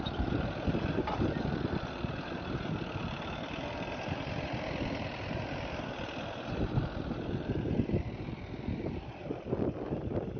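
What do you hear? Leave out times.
Tractor engine running steadily as it pulls a disc plough through the soil.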